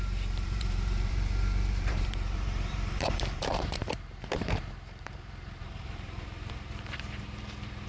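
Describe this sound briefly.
The 3.0-litre VQ30DE V6 of a 2001 Infiniti I30 breathing through a Dynomax Super Turbo muffler, its only exhaust change: the engine starts with a loud burst and settles into a steady idle.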